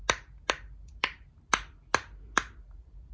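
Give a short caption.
Silicone pop-it fidget toy being pressed bubble by bubble with a finger.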